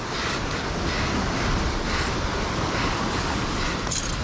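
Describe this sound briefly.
Ocean swell surging and washing over a rock ledge, with wind buffeting the microphone.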